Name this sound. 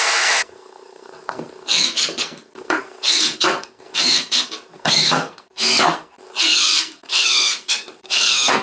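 table saw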